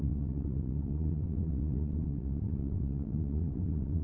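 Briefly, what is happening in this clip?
Airliner cabin noise at a window seat over the wing: the steady, low rumble of the jet engines and rushing air during the climb after takeoff.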